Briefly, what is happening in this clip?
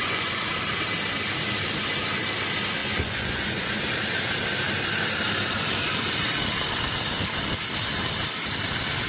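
Steady, loud hiss of a CNC plasma cutting torch cutting steel plate. It turns louder and brighter.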